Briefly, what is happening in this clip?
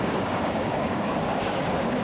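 Freight train cars (tank cars and boxcars) rolling past close by, a loud steady rumble of steel wheels on rail with rhythmic clickety-clack over the rail joints.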